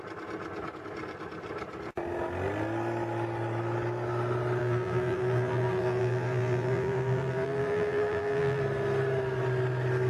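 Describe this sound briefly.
Boat's outboard motor running steadily.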